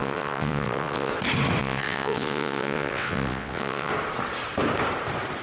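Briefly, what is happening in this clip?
Basketball bouncing on a gym floor in dribbles and passes.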